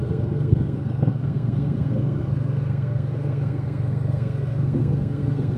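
Motorcycle engine running steadily while riding, a steady low drone with road and air noise over it.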